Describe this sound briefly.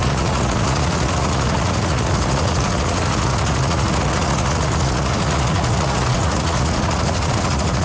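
Several vintage hot-bulb tractors with single-cylinder engines running steadily as they haul loaded trailers past. The sound is very loud and continuous, near the top of the recording's range.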